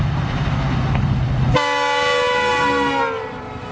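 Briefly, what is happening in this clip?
A WDP4D diesel locomotive hauling an express passenger train: a low steady engine drone as it approaches.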